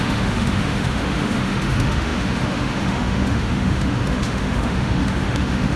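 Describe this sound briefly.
Steady rain falling on wet pavement and the street.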